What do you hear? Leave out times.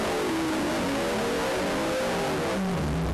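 Heavily distorted, clipping blast of noise at full volume, with a wavering pitch underneath.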